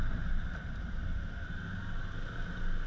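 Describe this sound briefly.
Wind rushing over the camera microphone on a KTM 125 Duke at speed.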